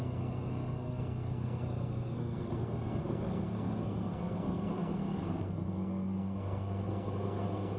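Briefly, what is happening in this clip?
A road vehicle's engine running under way on a winding road, its pitch rising and falling as it speeds up and eases off through the bends, with a step in pitch a few times, over wind and tyre noise.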